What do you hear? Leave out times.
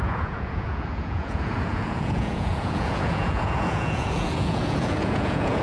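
A road vehicle going by.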